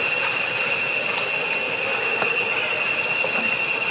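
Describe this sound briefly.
Steady, high-pitched drone of insects.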